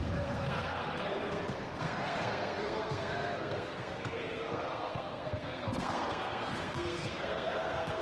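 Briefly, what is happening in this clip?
Balls bouncing and thudding on a sports-hall floor, echoing in the large room, over continuous background chatter from many voices.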